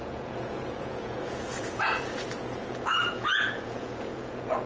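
Dogs barking: one bark about two seconds in, two quick barks around three seconds, and a softer short bark near the end, over a steady low hum.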